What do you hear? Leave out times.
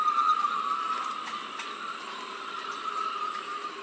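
Storm wind whistling through sailboat rigging.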